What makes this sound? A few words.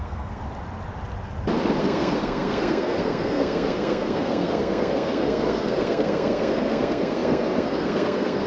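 river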